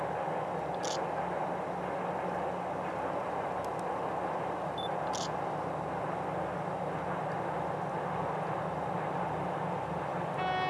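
Distant 3TE10U three-section diesel freight locomotive working toward the listener with a steady, low engine sound. About half a second before the end, its horn starts with one sustained, pitched blast.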